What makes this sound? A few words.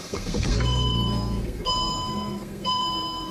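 car engine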